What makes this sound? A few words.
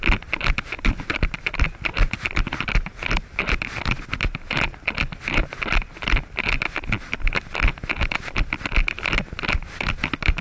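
footsteps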